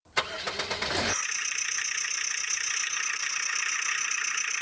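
An engine starting: about a second of rapid ticking, then it settles into a steady, even running hum from about one and a half seconds in.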